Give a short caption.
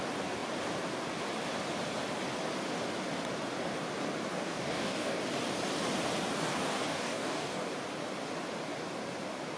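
Ocean surf: waves breaking on a sandy beach, a steady even rush of noise.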